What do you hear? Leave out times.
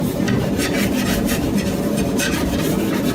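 Pad of 0000 steel wool with beeswax polish rubbing over an oak chair's seat and spindles: faint, irregular scratchy strokes.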